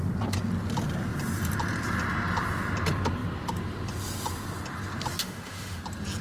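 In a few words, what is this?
car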